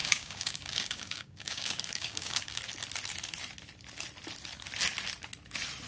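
Clear plastic packaging bag crinkling and rustling as it is handled and pulled off a hair straightener, in irregular crackly bursts with a couple of brief pauses.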